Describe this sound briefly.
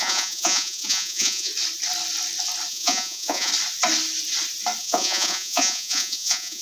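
Mustard seeds, urad dal and curry leaves frying in hot gingelly oil in a non-stick pan, sizzling and crackling, while a wooden spatula stirs and scrapes through them.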